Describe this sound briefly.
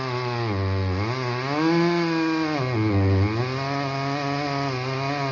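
Petrol chainsaw with a 36-inch Holzfforma light-cut bar cutting into a large tree trunk.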